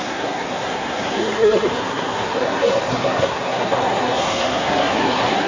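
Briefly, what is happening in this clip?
Tobu 100 Series Spacia electric limited express arriving and braking to a stop: its traction motors whine in several pitches that glide and fall as it slows. A brief squeal and clicks come as it halts.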